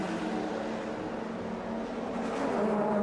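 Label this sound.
race car engine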